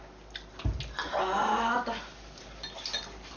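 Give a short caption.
Dishes and cutlery clinking at a meal table.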